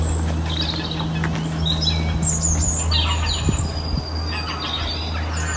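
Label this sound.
bird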